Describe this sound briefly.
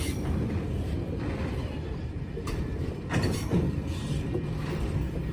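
Container wagons of a freight train rolling past.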